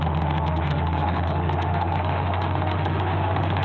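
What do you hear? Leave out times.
Motor scooter's engine running steadily while riding.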